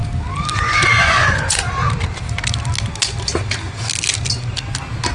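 Dried tofu-skin sticks being snapped and torn by hand, crackling in sharp cracks, mixed with a knife cutting beef on a wooden chopping board. Over a steady low rumble, with a short pitched call in the background about half a second in.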